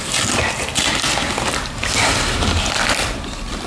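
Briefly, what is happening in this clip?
Gift wrapping paper crinkling and rustling as a present is unwrapped by hand, in irregular crackly rustles.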